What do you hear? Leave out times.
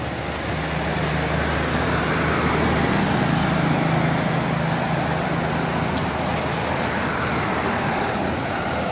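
A motor vehicle passing.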